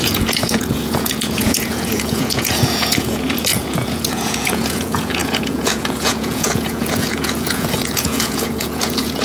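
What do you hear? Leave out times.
Two people eating fried rice and chicken curry with their hands: chewing and biting with many small irregular clicks, over a faint steady hum.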